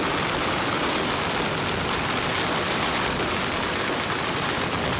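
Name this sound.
machine gun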